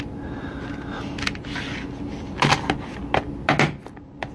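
Plastic Blu-ray case being handled and closed: a scatter of sharp plastic clicks and clacks, the loudest about two and a half seconds in and again about a second later.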